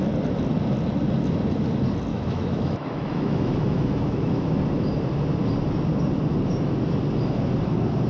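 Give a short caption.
Onion grading line running: conveyor belts and their electric gear motors keep up a steady mechanical rumble as onions tumble along the belts and pour off the store elevator onto the heap. The sound shifts abruptly a few times.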